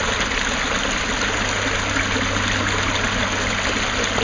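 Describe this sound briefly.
Shallow creek water running over rocks and small riffles: a steady, even rush of flowing water.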